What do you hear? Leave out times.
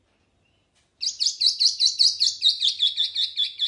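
A caged wambi mini songbird singing loud, clear, rapid runs of chirping and trilling notes.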